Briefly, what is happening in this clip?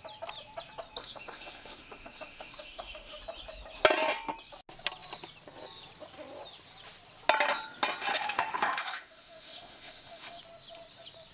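Chickens clucking, with a constant high cheeping of chicks.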